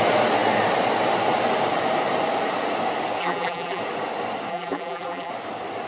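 Seibu Ikebukuro Line electric commuter train running past on the track, a steady rumble of wheels and motors that fades gradually as it moves away.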